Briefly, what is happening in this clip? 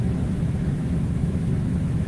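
Air conditioner running with a steady low rumble of blowing air that does not change.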